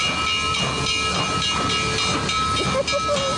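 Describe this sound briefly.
Steam locomotive No. 734, a 2-8-0, running past with a steady hiss of steam and the clatter of the train on the rails.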